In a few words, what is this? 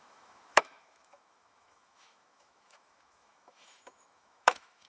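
wood batoning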